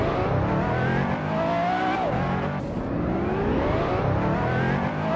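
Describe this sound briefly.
Sports car engine accelerating hard through the gears again and again.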